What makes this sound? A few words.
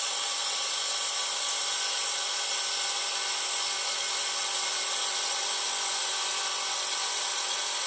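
stone saw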